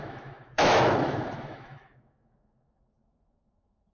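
Anderson AR-15 rifle firing 5.56 rounds: a single sharp shot about a second in, its echo dying away over a second or so, then quiet until another shot right at the very end.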